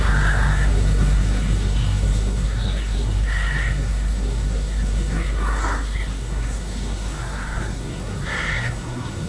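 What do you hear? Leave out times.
Crows cawing now and then, with smaller birds chirping at times, over a steady low hum.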